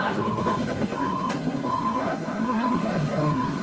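A machine's backup alarm beeping evenly, a bit more than one beep a second, over the low running of a wheel loader's engine.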